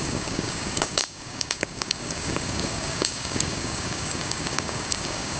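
Campfire of split logs crackling, with irregular sharp pops over a steady low noise; the two loudest pops come about half a second in.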